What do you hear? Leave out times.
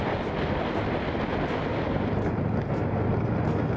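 Motorcycle engine running steadily at cruising speed, with wind rushing over the microphone while riding.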